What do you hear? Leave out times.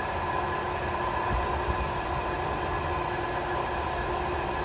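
Steady machine hum holding several fixed tones at an even level.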